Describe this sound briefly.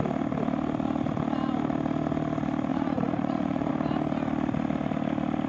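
Small engine of a single-seat gyrocopter idling steadily.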